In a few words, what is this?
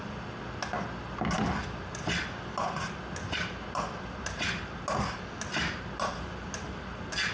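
cooking pot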